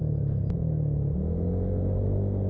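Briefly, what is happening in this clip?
Bored-out Honda Click scooter's single-cylinder engine running steadily under way.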